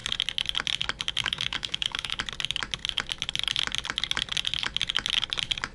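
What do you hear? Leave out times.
Custom GS60 mechanical keyboard typed on fast and continuously: Gateron CJ linear switches lubed with Krytox 205g0 in a UHMWPE plate, under GMK doubleshot ABS keycaps, a dense stream of keystrokes.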